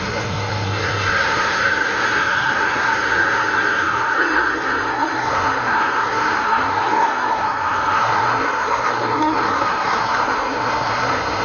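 A CNC router spindle and a small Sherline lathe cutting a turning wooden dowel: a steady machine whine over a low hum. The whine gets louder about half a second in and slowly falls in pitch.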